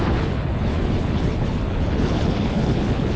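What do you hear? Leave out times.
Steady low rumble of wind and road noise from a car driving along, with no marked changes.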